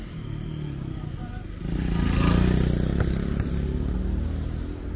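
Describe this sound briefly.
Town street traffic noise.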